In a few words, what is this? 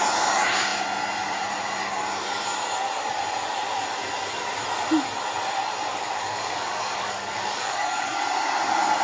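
hair dryer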